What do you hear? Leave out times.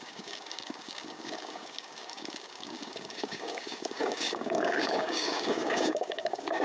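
Water sounds picked up by an underwater camera as a diver descends.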